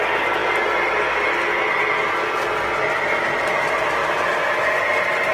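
Electric model trains running on the layout: a steady whir of small motors and gears with wheels rolling on the track.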